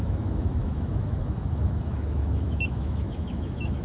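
Wind rumbling steadily on the microphone. A few short, high chirps come in near the end.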